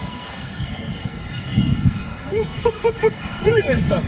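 Radio-controlled seaplane flying overhead, its motor a faint thin whine under low wind rumble on the microphone. Past the middle comes a quick run of short voiced sounds from a person.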